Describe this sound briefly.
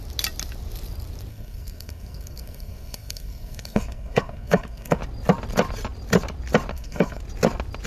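A large broad-bladed knife chopping green chili peppers on a wooden cutting board.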